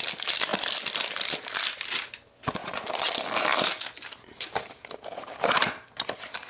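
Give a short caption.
Cardboard hanger box being opened and the trading card pack inside torn and its wrapper crinkled.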